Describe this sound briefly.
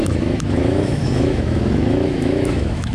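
Honda Transalp motorcycle engine running at low speed in a ride-by-the-throttle manoeuvre, with the revs rising and falling several times.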